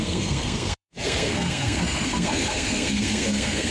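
Steady hiss of rushing water; the sound cuts out completely for a split second about a second in, then carries on.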